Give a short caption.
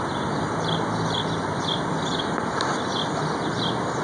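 Outdoor yard ambience.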